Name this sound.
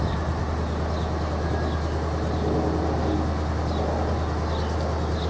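jet airliner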